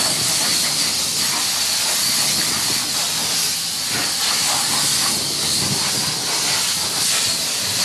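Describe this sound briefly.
High-pressure wand of a self-serve car wash spraying water onto a car's front end and the bay floor.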